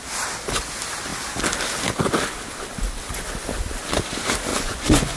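Hands handling and opening a cloth drawstring pouch: fabric rustling with small irregular knocks and taps, and one louder knock about four and a half seconds in.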